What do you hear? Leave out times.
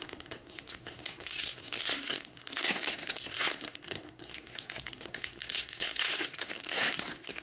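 Foil wrappers of 2019/20 Panini Hoops basketball card packs crinkling in irregular bursts as they are torn open and handled.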